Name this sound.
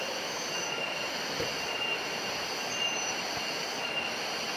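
insects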